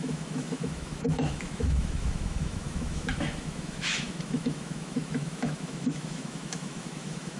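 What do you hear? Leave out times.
Screwdriver turning screws back into a chainsaw's top cover: scattered small clicks and ticks.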